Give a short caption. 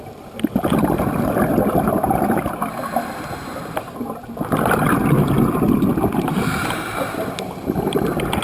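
Scuba diver breathing underwater through a regulator.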